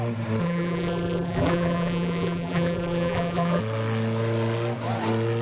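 Stunt tractor's engine running hard at high revs, holding one steady pitch with short dips about once a second.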